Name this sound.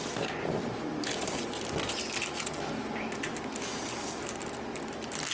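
plastic wrap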